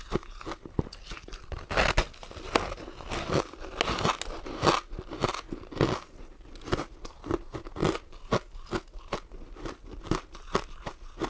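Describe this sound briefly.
Biting and chewing through a slab of frozen pink ice: dense crunching and crackling as the ice breaks between the teeth.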